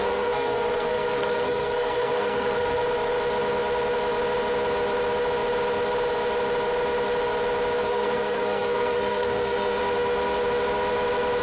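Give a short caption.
FPV quadcopter's brushless motors and propellers running at steady climb power, a constant multi-tone whine heard through the onboard camera.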